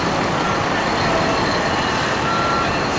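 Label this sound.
reversing alarm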